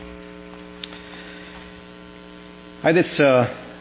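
Steady, quiet electrical mains hum in the church sound system, with a faint click about a second in. Near the end a man's voice briefly speaks into the pulpit microphone.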